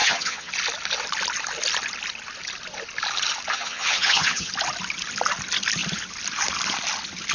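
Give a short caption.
Water trickling and splashing around a person moving and working waist-deep in a flowing river, with many small knocks and splashes.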